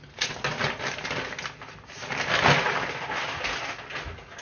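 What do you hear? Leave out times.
A bag and packaging wrappers crinkling and rustling in irregular bursts as items are handled and packed into the bag.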